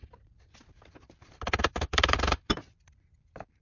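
Hands clearing wood chips from a drill press bit and table: light ticks and rustles, then a louder run of rapid scraping and rustling strokes about two seconds in, which ends shortly before three seconds.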